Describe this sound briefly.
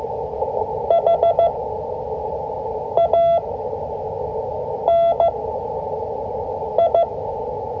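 Slow Morse code practice (W1AW, 5 words per minute) heard through an Icom IC-718 HF transceiver in CW mode.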